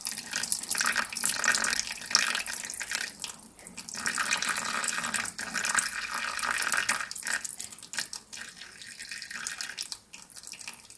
Sound effects > Objects / House appliances
Watering Can in a Potted Plant
the sound of carefully watering a potted plant
Splashing, Watering, Water